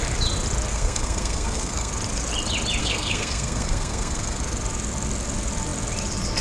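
Steady high-pitched chirring of insects, with a quick run of short high chirps about three seconds in and a low rumble underneath.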